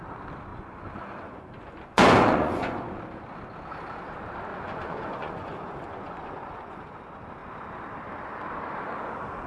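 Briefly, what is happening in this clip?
Heartway S12X Vita Monster mobility scooter's electric drive running with a steady whine over a rushing noise.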